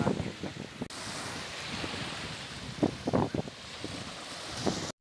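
Small waves washing up a sandy beach, with wind blowing on the microphone. A voice is heard briefly at the start and again about halfway through.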